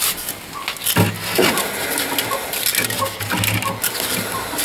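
Handling noise from a Volkswagen Golf 3 heater core being picked up and turned over: a scatter of small irregular clicks, taps and rattles from its plastic end tank and metal fins against hands and the wooden tabletop, with two louder knocks about one and a half seconds in.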